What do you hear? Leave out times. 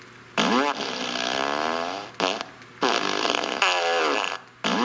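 Remote-controlled Fart Machine No. 2 (Boom Box Blaster) novelty speaker playing recorded fart sounds: several wavering bursts.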